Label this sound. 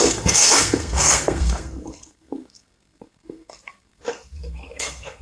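eating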